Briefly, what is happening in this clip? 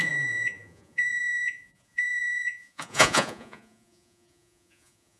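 Microwave oven hum winding down and stopping.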